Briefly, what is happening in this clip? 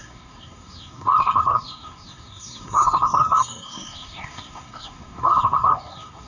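Zebra dove calling.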